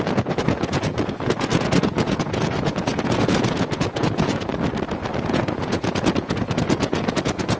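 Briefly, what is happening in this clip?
Rush of a moving locomotive-hauled passenger train with wind buffeting the microphone at an open coach window, a dense, rapid crackle over the running noise.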